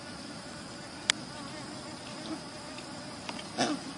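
Insects droning steadily at a high pitch, with a sharp click about a second in and a brief louder sound near the end.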